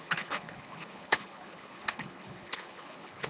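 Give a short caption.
Ice axes and crampon points striking into a glacier ice wall as a climber works up the face.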